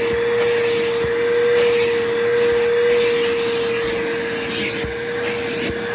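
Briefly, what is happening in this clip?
Bissell PowerForce Bagged upright vacuum running steadily, its nozzle drawn over fabric chair upholstery. A steady motor whine sits over the rush of suction, with frequent short crackles as the nozzle works the cloth.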